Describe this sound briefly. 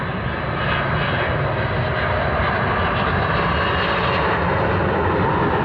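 Boeing 777-200 twin-engine airliner on final approach with gear down.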